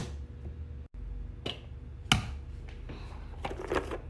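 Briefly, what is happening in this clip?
Fidget toys being set down one after another on a paper-covered tabletop.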